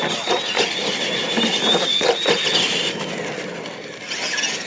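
Radio-controlled monster trucks running on a dirt track: a steady high whine from their electric motors and gears, with knocks and thumps of the trucks over the course in the first two and a half seconds. The whine breaks off about three seconds in and comes back a second later.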